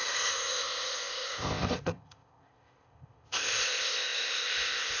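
Power drill driving a screw into a wooden wall stud to fix the framed wall in place, in two runs of about two seconds each, with a steady motor whine that spins up at the start of each run.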